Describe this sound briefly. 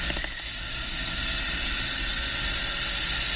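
Motorbike engine under way with heavy wind rumble on the bike-mounted microphone.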